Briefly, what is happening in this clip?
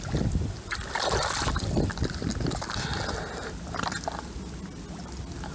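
Wet mud squelching and sloshing as hands and feet dig into a waterlogged eel hole.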